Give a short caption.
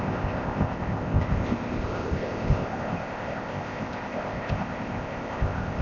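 Steady rush of water and wind from a sailboat under way under sail, even in level throughout, with small scattered peaks.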